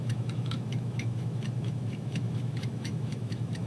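Bodkin raking through the Estaz chenille body of a fly: a run of faint, irregular light ticks and scratches over a steady low hum.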